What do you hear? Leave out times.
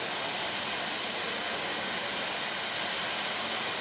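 Jet dragster's turbine engine idling: a loud, steady rush with a high, steady whine on top.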